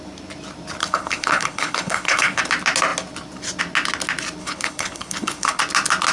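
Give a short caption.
Soap slime being stirred with a plastic spoon in a bowl.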